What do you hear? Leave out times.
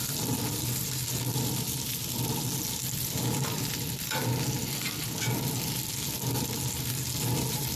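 Bacon and sausage patties sizzling in their grease on a griddle insert over a wood pellet grill. A few sharp clicks come from a metal spatula and tongs against the griddle as the bacon is moved about.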